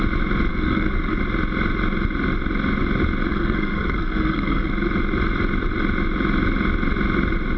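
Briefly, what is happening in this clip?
A motorcycle being ridden at a steady road speed: the engine running under the rush of wind and road noise, heard from on the bike.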